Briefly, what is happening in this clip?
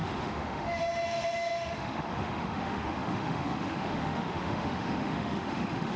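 TU7A narrow-gauge diesel locomotive running steadily as it approaches hauling a passenger train, its V12 diesel engine and rolling stock making a continuous rumble.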